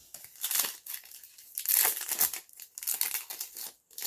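Foil wrapper of a Bowman baseball card pack crinkling and being torn open, in several rustling bursts, the loudest about two seconds in.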